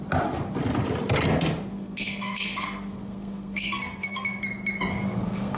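Dog's squeaky toy being squeezed: a few handling knocks, then short squeaks, about three, then a quicker run of about six.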